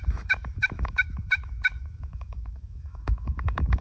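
Turkey calling: a run of evenly spaced yelping notes, about three a second, that ends about two seconds in, followed by a few scattered sharp clicks.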